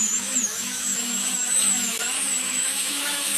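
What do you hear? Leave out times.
Electric power tool running continuously with a high whine that wavers slightly in pitch.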